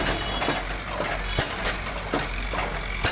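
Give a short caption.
CAT backhoe loader's diesel engine running while its bucket breaks down a brick wall, with irregular knocks and clatter of brick and debris.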